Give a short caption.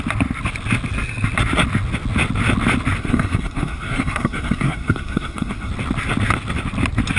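Wooden fly reel wound by hand, its click mechanism giving a continuous run of irregular clicks as line is reeled in.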